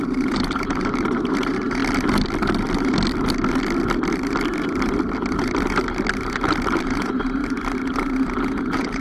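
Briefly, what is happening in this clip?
Mountain bike being ridden: a steady rushing with constant fine rattling and clicking.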